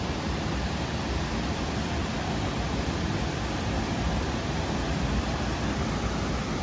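Waterfall dropping into its plunge pool: a steady, even rush of falling water.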